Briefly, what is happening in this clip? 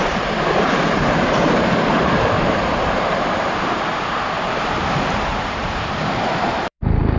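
Ocean surf washing and lapping in the shallows, with wind on the microphone.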